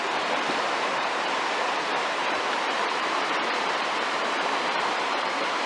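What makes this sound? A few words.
river rapids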